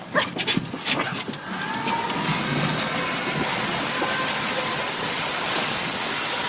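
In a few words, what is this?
boat wake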